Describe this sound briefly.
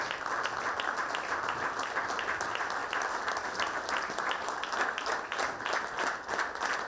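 Sustained applause from a hall full of people clapping.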